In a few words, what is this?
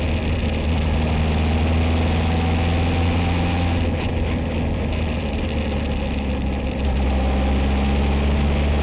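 motorcycle engine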